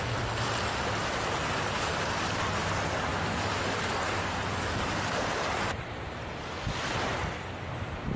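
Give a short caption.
Small lake waves washing onto a sandy beach, with wind blowing over the microphone in gusts.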